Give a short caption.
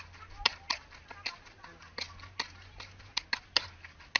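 A spoon clinking and scraping against a plate as a raw egg is stirred into a shredded stuffing mixture.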